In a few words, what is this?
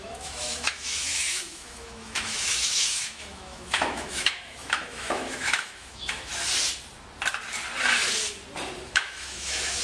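rustling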